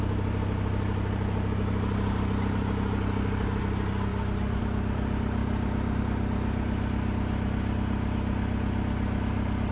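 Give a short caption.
An engine idling steadily, an even low drone that barely changes.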